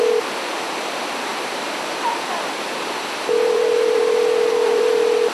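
Telephone ringing tone heard down the line: a steady single-pitch tone that stops about half a second in and sounds again for about two seconds from roughly three and a half seconds in, the outgoing call still ringing and not yet answered. A steady hiss of background noise runs beneath it.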